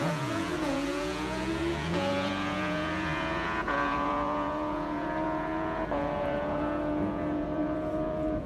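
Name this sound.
motorcycle engine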